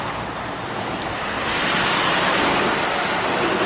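Steady noise of road traffic passing close by, tyres and engines, growing a little louder as a semi-truck comes by near the end.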